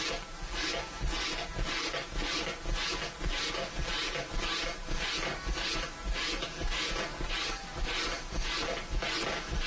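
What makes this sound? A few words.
leather rubbing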